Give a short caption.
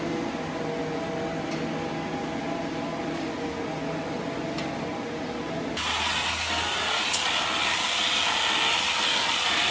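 Steady machinery noise: a low hum with several held tones.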